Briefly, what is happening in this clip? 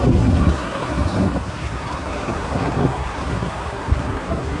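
City traffic ambience: a steady wash of cars passing on the road beside the embankment, with some low wind rumble on the microphone.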